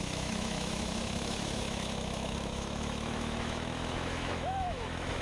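Predator 212cc single-cylinder go-kart engine in Stage 1 trim, with the governor removed, a header and muffler, a performance air filter and a rejetted carburetor, running hard under load as the kart laps the course. Its pitch stays nearly constant.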